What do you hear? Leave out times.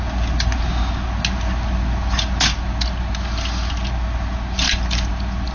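Scattered light clicks and taps of the plastic parts of a Transformers Ectotron figure being handled and fitted together as a hose is plugged back in, over a steady low background hum.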